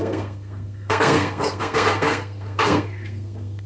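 Kitchen handling noises: a few brief rubbing and knocking sounds, clustered between about one and three seconds in, over a steady low hum.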